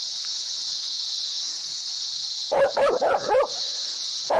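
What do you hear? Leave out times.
A dog barking angrily in short volleys of two to four barks.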